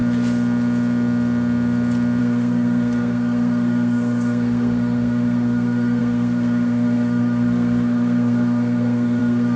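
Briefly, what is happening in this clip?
Kenmore microwave oven running: a steady low electrical hum from its transformer and magnetron, unchanging throughout.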